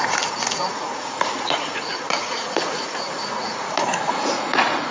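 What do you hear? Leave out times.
Baseballs smacking into leather gloves during catch between pitchers.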